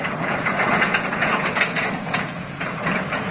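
Dense mechanical rattling and clicking, loudest in the first half and easing off toward the end.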